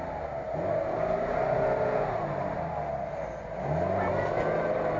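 Lada Niva's engine revving as the car churns forward through a deep mud rut, the revs swelling and falling back twice.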